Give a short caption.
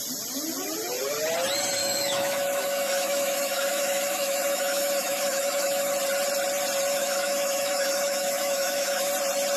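Small CNC lathe turning an aluminium bar: the spindle motor whines steadily over the cutting noise.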